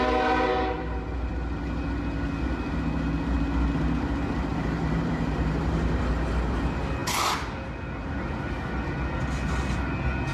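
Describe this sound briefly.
Diesel freight locomotive horn sounding the grade-crossing signal: two long blasts, a short one and a long one, over the steady rumble of the passing locomotives and cars.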